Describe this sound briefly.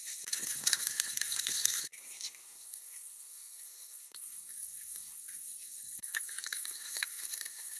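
Chopsticks stirring and tapping in a metal cooking pot over a wood fire, with running water behind. The sound changes abruptly several times, with scattered sharp taps and clicks.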